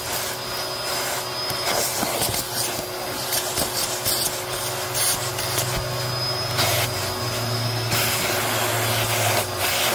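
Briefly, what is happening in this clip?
Bissell Helix vacuum cleaner running with its crevice tool pushed along car carpet. The motor hums steadily while grit and debris crackle and rattle up the nozzle and hose, and a thin high whistle comes and goes.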